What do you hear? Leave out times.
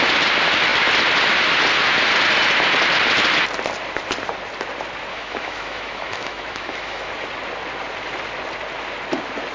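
Heavy rain pouring steadily, a dense hiss.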